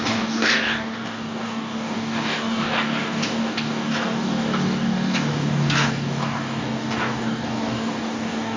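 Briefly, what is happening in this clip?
Shinohara 52 offset printing press humming steadily while its printing plate is fitted, with scattered clicks and knocks as the metal plate is handled and clamped.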